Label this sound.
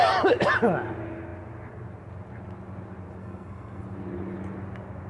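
cough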